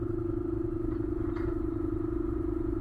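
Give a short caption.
Container truck under way, its diesel engine running with a steady drone and the skeletal trailer chassis rattling behind the cab.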